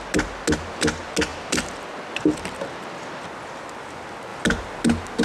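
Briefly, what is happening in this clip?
Batoning firewood.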